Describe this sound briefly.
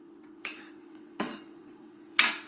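Cleaver knocking on a wooden cutting board, breaking up clumps of frozen leftover rice: about seventeen separate knocks at irregular spacing, some in quick pairs.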